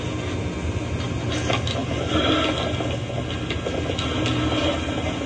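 Steady low hum and hiss from an old videotape's sound track, with a few scattered clicks and rustles.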